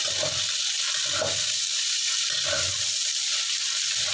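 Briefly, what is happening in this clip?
Rice vermicelli and winged beans sizzling in a hot wok, with a spatula tossing and scraping the noodles.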